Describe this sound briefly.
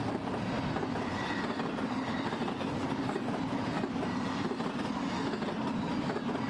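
Double-stack intermodal train's container-laden well cars rolling past.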